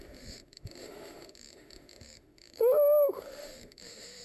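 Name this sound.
human voice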